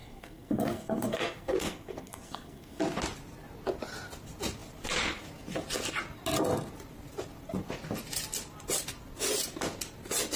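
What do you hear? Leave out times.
Vegetable peeler scraping strips of skin off an eggplant, with irregular knocks and clatters of the eggplant and utensils on a plastic cutting board.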